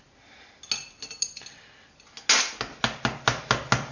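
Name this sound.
hammer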